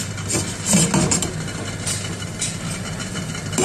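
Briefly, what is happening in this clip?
Kitchenware being handled: a glass pot lid and a steel pot clinking and knocking against each other several times, as separate sharp strikes.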